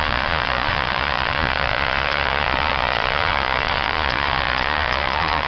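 Steady rushing background noise with a low rumble, even throughout, with no distinct events.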